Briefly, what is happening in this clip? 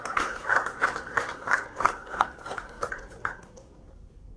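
Audience applauding: the clapping starts all at once and keeps up steadily for about half a minute.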